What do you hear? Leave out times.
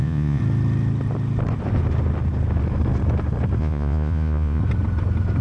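Honda Steed's V-twin engine running steadily at road speed, with brief dips in the hum a few times.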